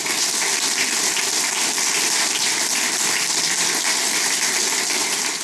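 Lecture audience applauding, many hands clapping in a dense patter that swells about half a second in and fades out near the end.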